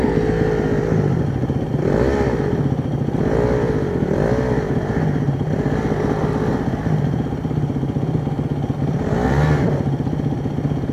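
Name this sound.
dirt bike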